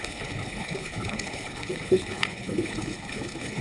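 Underwater ambience picked up by a submerged camera: a steady muffled wash of water noise, with a few sharp clicks a little past halfway.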